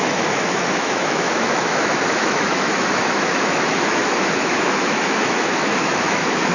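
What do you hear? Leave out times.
River rapids.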